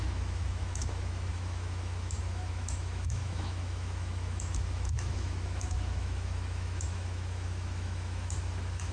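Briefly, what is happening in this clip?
Computer mouse clicking now and then, a dozen or so separate single clicks, over a steady low electrical hum.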